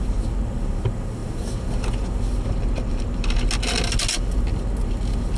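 Low steady rumble of a car rolling slowly at parking-lot speed, heard from inside the cabin, with a few faint clicks and a short burst of crackling clicks about three seconds in.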